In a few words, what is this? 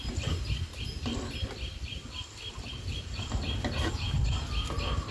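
animal chirp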